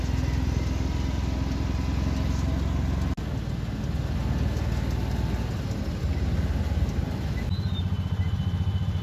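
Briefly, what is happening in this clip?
Engine of a tempo (three-wheeler shared auto) running steadily under way, a low drone.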